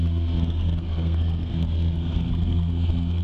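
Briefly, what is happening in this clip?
Cabin noise of a de Havilland Canada DHC-6 Twin Otter in flight: its turboprop engines and propellers give a loud, steady low drone with a higher whine above it.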